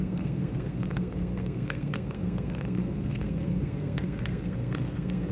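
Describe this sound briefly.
Origami paper crackling and rustling in small sharp ticks as fingers fold and crease it, over a steady low hum.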